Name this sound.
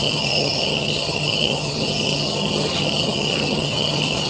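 cricket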